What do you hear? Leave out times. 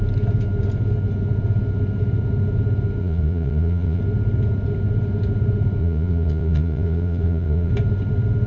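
Steady low rumble inside an airliner cabin as the jet engines run at taxi power, with a constant high-pitched whine over it and a few faint clicks.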